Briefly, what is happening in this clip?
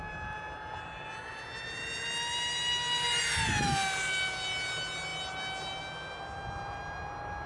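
Radio-controlled model jet in flight, its engine giving a steady high whine made of several tones. It makes three fly-bys: at each one the whine swells and its pitch drops, with a low whoosh as it passes.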